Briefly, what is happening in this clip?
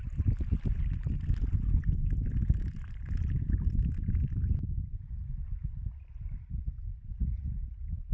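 Small waves splashing and lapping at a muddy lake shore, with wind buffeting the microphone in a heavy, uneven low rumble.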